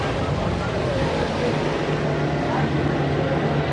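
Wooden roller coaster train with PTC cars running along its wooden track: a loud, steady rumble of wheels on the rails.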